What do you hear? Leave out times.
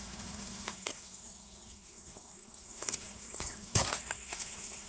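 Water trickling in a shallow muddy creek over a steady low hum, with a few sharp clicks.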